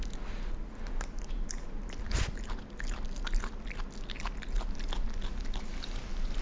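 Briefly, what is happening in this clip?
Raccoon biting and chewing a Madagascar hissing cockroach: irregular crunching and clicking of the insect's shell.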